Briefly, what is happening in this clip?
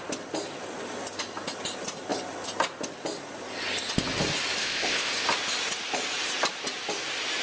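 Vibratory bowl feeder running with a steady low hum while small clip parts rattle and click along its track.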